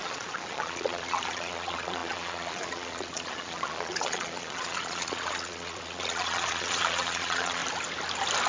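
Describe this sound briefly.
Small wind-driven waves lapping and splashing against a lake shore, the rush swelling and ebbing in surges, with a faint low hum underneath.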